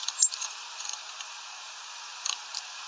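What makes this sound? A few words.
hawfinch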